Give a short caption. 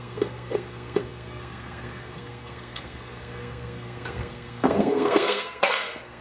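Small clicks and taps of a screwdriver on the cover screws of a metal controller enclosure.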